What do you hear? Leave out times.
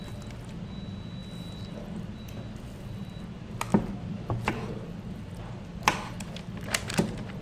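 Steady low hum of a kitchen or pub room with about a dozen scattered sharp clicks and knocks from things being handled.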